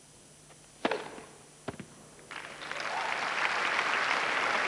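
A tennis ball struck hard on the serve about a second in, the loudest sound, followed under a second later by a second sharp crack of the ball. Crowd applause then rises from about halfway and keeps going.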